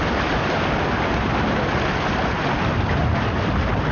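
Wind buffeting the microphone, a steady low rumble over a wash of waves.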